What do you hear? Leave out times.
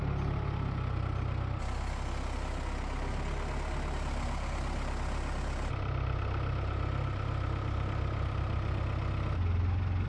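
Diesel engine of a rough-terrain telehandler forklift running as the machine drives.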